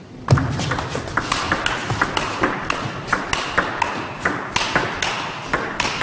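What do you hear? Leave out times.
Table tennis rally: the ball clicking quickly back and forth off the bats and the table in a fast run of hits.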